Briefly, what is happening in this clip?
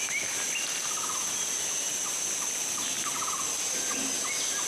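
Tropical rainforest insect chorus: a steady, high-pitched drone of several tones running throughout.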